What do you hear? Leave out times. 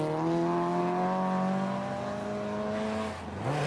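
Ford Escort Mk2 rally car's engine revving hard as it turns through a tight junction and accelerates away. The pitch climbs steadily.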